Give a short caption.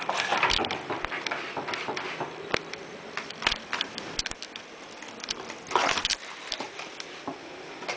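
A kitten scrabbling at and batting an empty cardboard drinks-multipack sleeve and scampering across cardboard and carpet: irregular scratching and rustling.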